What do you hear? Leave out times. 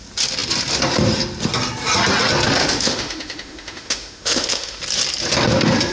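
A metal baking sheet and oven rack knocking and scraping as a tray of bagels is put into the oven. The sound comes in several bursts of clicks and clatter.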